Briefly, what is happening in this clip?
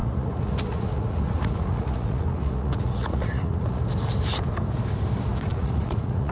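Steady low rumble inside a Shinkansen passenger car as the train pulls slowly out of the station.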